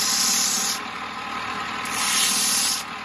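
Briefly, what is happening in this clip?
Electric lapidary grinding disc spinning with a steady motor hum, while a quartz crystal point is pressed against its face in a dozen or so short passes.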